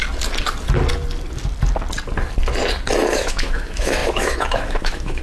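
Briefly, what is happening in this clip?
Close-miked eating of roast chicken: biting, tearing and chewing the meat, with many short irregular clicks and crackles.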